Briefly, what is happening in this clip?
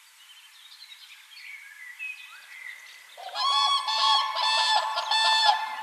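Common cranes (Grus grus) calling: a few quiet calls.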